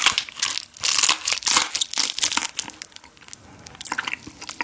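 Close-miked crunching and crackling of a bite into spicy marinated raw crab (yangnyeom gejang), loud and dense for the first two and a half seconds or so, then softer, scattered crackling as it is chewed.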